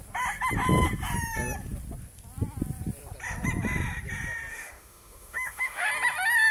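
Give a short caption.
Several gamefowl roosters crowing in turn, in three bouts, the last with crows overlapping from more than one bird. A loud low rumble of noise sits under the first crow.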